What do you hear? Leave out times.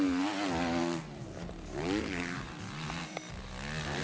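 Motocross dirt bike engine revving up and easing off as the bike rides the dirt track.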